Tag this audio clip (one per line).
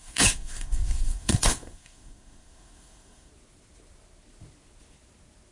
tearing
ripping
fabric